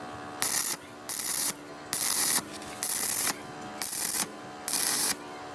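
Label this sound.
arc welder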